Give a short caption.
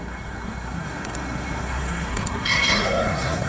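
Road traffic.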